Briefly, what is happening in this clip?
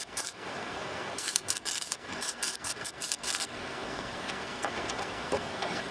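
MIG welder crackling in several short bursts with brief pauses, as drilled holes in a sheet-steel floor pan are filled with weld one at a time.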